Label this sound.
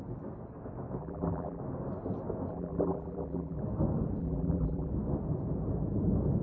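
thunder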